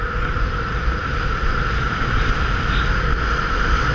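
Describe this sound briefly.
Steady rush of wind buffeting a skier's action-camera microphone, mixed with the hiss and scrape of skis running over packed, groomed snow.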